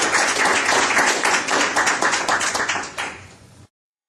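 Audience applauding, many hands clapping together. The clapping thins toward the end and then cuts off suddenly into silence.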